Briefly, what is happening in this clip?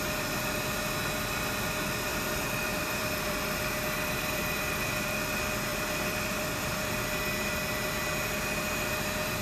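Helicopter in steady cruise flight heard from inside the cabin: a constant rush of engine and rotor noise with steady whining tones on top.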